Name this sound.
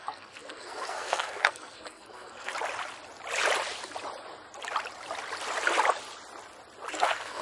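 waves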